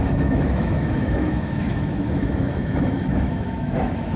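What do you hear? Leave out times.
Kawasaki C151 metro train heard from inside the car, a steady low rumble of wheels on rail with scattered sharp clicks. The rumble eases a little as the train slows into a station.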